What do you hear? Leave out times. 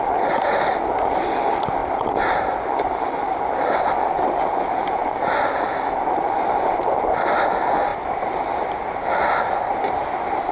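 Northrock XC00 fat bike rolling steadily through loose snow.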